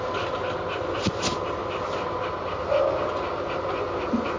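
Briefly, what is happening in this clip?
Dog panting steadily while being petted, over a steady background hum.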